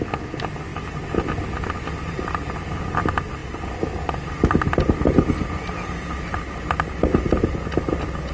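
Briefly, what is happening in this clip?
Wind rushing steadily over an action camera's microphone from a paraglider's airspeed in flight. Several sharp knocks on the camera break through it.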